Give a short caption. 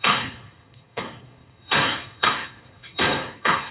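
Hammer blows: eight sharp strikes, mostly in quick pairs. A ringing metallic clink comes before the first blow and another right after the last.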